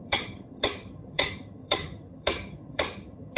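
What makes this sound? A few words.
metronome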